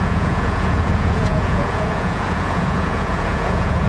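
Sportfishing boat's engine running steadily under way, with the rush of wind and water over it.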